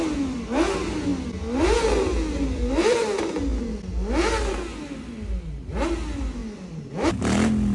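A motorcycle engine being revved in repeated throttle blips, each a quick rise and fall in pitch. The blips come fast at first, then slower and bigger. About six and a half seconds in, after a last sharp rev, it drops to a steady, slightly wavering idle.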